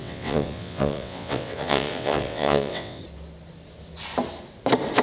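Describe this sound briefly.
A wood chisel worked by hand into a failed glue joint to pry a batten off a wooden bed rail: scattered knocks and creaks of wood.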